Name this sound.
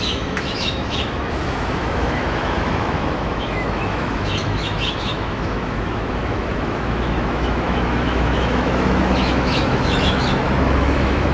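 myna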